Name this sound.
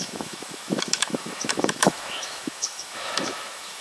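clicks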